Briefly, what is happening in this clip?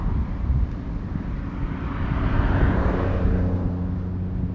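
Two motor vehicles passing on a nearby road one after the other.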